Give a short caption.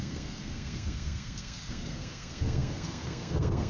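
Thunderstorm: steady rain hissing.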